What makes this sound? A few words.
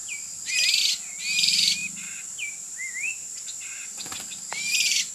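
magpie-robin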